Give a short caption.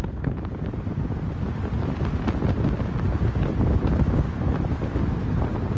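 Wind buffeting the microphone of a phone filming from a moving car, over a steady low rumble of road noise.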